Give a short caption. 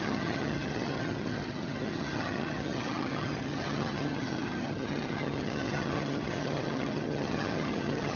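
Double-stack intermodal well cars of a BNSF freight train rolling past: a loud, steady rumble and rattle of steel wheels on the rails, with repeated clicks as the wheels cross the rail joints.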